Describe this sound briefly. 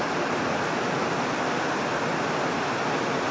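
Steady rush of whitewater tumbling through a rocky creek.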